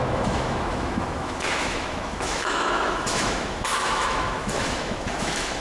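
Footsteps walking along a tunnel floor strewn with grit and debris, about one step a second, each a sharp scuffing tread, over a steady low rumble.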